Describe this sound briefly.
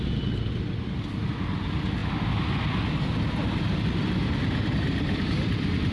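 Motorcycle engines running in a steady low rumble.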